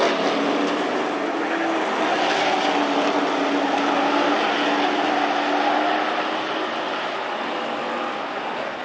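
Super Pro race trucks' engines running hard around the oval: a steady drone whose pitch sags slightly and then holds.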